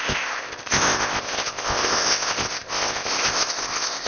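Plastic packaging bag crinkling and rustling as it is picked up and handled, getting louder about a second in.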